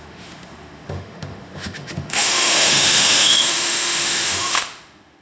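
Electric drill running as its bit bores a dowel hole through the jig's 8 mm steel bushing into the board, for about two and a half seconds, starting about halfway in and stopping abruptly. A few light knocks come from handling the jig before it, and a sharp click comes near the end.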